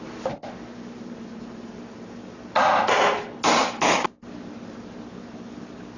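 Four sharp knocks in quick succession, about three seconds in, over a faint steady hum.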